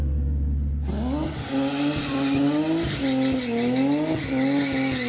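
Nissan 350Z's V6 with a steady low hum from inside the cabin, then, about a second in, a burnout: the engine held at high revs, wavering up and down, over a loud hiss of spinning rear tyres.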